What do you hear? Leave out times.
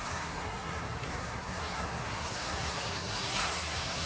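Steady wind noise on the microphone mixed with waves washing on the lake shore, under a faint thin whine from the small electric motor of the radio-controlled plane in flight.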